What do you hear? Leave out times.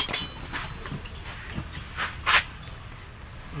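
Scattered sharp metal clinks and taps of steel tools and parts being handled on a truck differential carrier during disassembly.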